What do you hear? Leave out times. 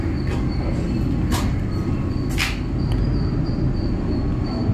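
A cricket trilling on one steady high note, over a low rumble of handling noise. A few sharp clicks stand out.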